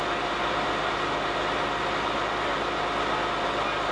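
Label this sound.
tow truck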